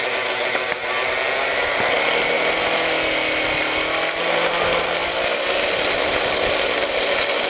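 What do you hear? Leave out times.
GE blender base with no jar fitted, its motor running unloaded with a loud, steady whine.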